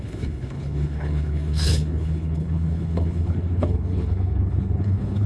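Steady low drone of a vehicle engine running nearby, setting in about half a second in. Over it come a brief rustle and a couple of light clicks from a spoon stirring a paper cup.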